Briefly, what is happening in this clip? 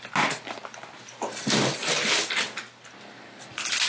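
Trading-card box and its clear plastic wrapper being handled: irregular knocks, rustles and crinkles.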